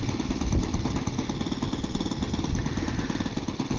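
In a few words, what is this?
model airplane engine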